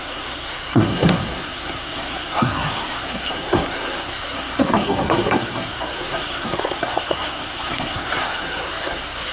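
Hollow knocks and thumps on the hull of a small metal boat as a man steps in and shifts his weight toward the stern, the loudest about half a second in. A quick run of clicks comes a little after the middle.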